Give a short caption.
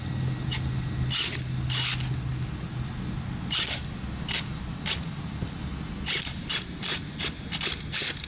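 Vaterra Twin Hammers RC rock racer crawling slowly over logs, its Castle brushless motor and drivetrain giving a steady low hum, with tyres and chassis clicking and crackling on bark and dry leaves.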